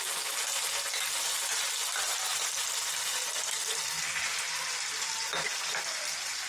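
Ground chilli, ginger and garlic paste sizzling in hot oil in a pan, cooking down so its water boils off. A spatula stirs it, with scattered scraping clicks against the pan and one louder knock about five seconds in.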